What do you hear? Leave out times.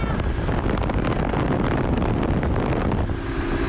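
Twin Mercury outboard motors running at towing speed, with heavy wind buffeting on the microphone and the wake's rushing water.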